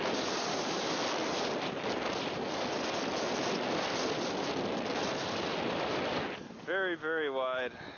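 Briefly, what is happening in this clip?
Steady wind blowing across the microphone, mixed with waves on a choppy river, starting after a brief moment of silence.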